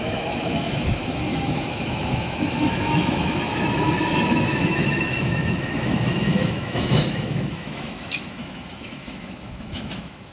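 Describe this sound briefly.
London Underground Northern line tube train pulling out of the station. Its traction motors whine, rising in pitch as it gathers speed, over the wheels' rumble on the rails.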